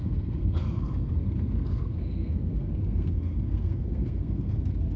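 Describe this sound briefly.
Steady low rumble inside the cabin of a jet airliner taxiing on the ground, from its engines and rolling wheels, with no build-up of thrust.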